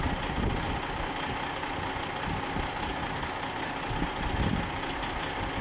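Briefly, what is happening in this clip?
Diesel log truck idling.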